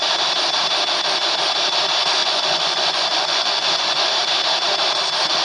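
Spirit box (a handheld radio scanner) sweeping through FM stations and giving out a steady hiss of static with a thin high tone. Only static comes through because no broadcast signal reaches down into the mine.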